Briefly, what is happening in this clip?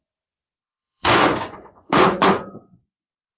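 Hammer striking a punch held against a bent valve in a Briggs & Stratton overhead-valve cylinder head, an attempt to straighten the valve.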